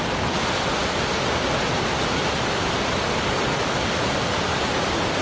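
A fast rocky stream rushing and splashing over boulders, a steady dense rush of water.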